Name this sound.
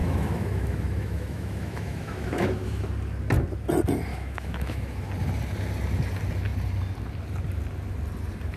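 car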